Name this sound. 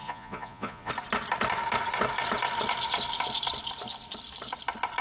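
bells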